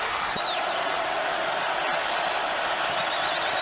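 Stadium crowd noise from a large football crowd, a steady dense roar of many voices.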